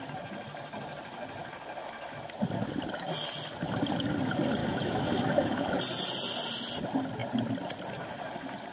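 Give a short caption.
Scuba diver's regulator breathing, heard underwater.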